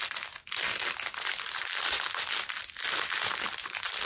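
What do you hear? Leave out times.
Thin clear plastic packaging crinkling as hands handle and open it to take out small bags of diamond-painting rhinestones, with a few short pauses.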